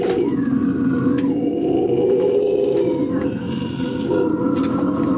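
Amplified electric guitars played loudly and with distortion, holding droning, ringing notes with a few sliding pitches.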